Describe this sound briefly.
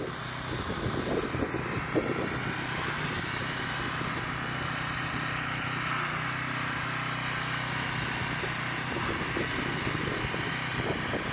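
A steady engine hum under gusts of wind on the microphone.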